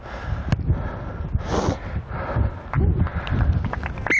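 Wind buffeting the microphone, then one short, high-pitched referee's whistle blast near the end, the loudest sound here.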